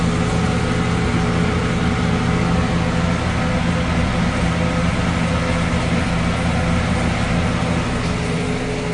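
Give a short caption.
A steady low mechanical hum, like a motor running, with an even hiss over it.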